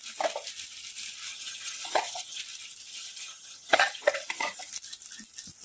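Green-pea paste frying in oil in a wok, with a steady sizzle, while a spatula stirs it and scrapes the pan every so often, most busily a little after the middle. The paste is being sautéed dry to cook off its raw smell. The sound cuts out just before the end.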